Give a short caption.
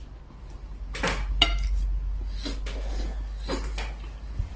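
Spoon and fork clinking and scraping against a ceramic plate while eating, in irregular taps, over a low steady hum.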